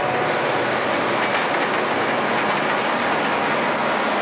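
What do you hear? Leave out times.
Chicago & North Western diesel locomotives passing close by: a steady, loud mix of engine throb and wheel-on-rail noise.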